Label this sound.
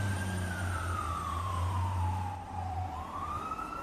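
siren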